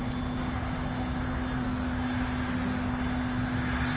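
Electric motor and propeller of a Ben Buckle Junior 60 RC model plane in flight under half throttle, a steady drone on one pitch, with wind rumbling on the microphone.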